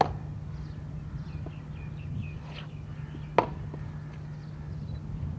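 Two sharp boot stamps on the parade-ground tarmac, about three seconds apart, as cadets march up and come to attention. A steady low hum runs underneath, and faint high chirps fall between the stamps.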